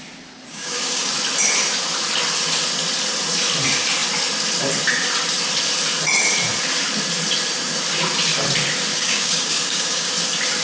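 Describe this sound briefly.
Kitchen sink tap running while hands are washed under it, heard from across the room.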